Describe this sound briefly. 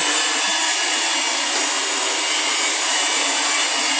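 Handheld Work Sharp electric belt sharpener running its fine belt against a steel shovel's edge to polish it: a steady, high-pitched grinding whir.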